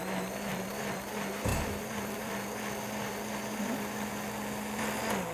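Countertop blender running steadily, puréeing roasted beets with water into a smooth liquid, with a low bump about one and a half seconds in; near the end the motor is switched off and winds down.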